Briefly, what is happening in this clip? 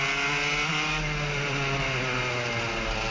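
Racing kart engine heard from on board, revving up along the straights and dropping in pitch for the corners, several times over, with a steady rushing hiss beneath it.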